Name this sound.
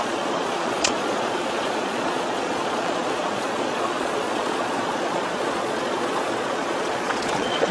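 stream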